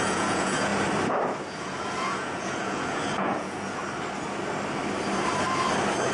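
Knife whittling a wooden Dala horse blank: the blade scrapes steadily through the wood, with sharp clicks about a second in and three seconds in and a lighter one near the end.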